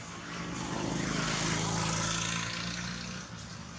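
A motor passing by: a low engine drone swells to a peak about halfway through and fades away over about three seconds.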